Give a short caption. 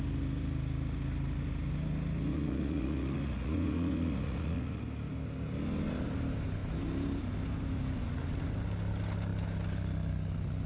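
Adventure motorcycle engine running under way.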